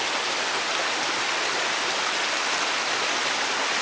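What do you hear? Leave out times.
Steady rush of a boulder-strewn mountain stream, the water running evenly with no change in level.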